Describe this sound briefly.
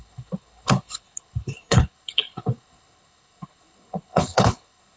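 Scattered sharp clicks of a computer mouse and keyboard, about a dozen in small groups, as parts of a mesh are selected in Blender.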